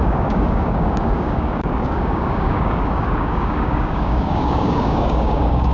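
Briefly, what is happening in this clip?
Road traffic noise.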